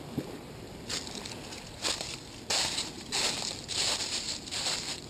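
Footsteps crunching on gravel and dry fallen leaves, irregular at first and then coming steadily in the second half.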